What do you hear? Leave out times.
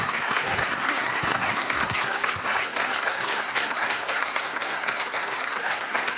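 Audience applauding in a hall: steady, dense clapping from a crowd.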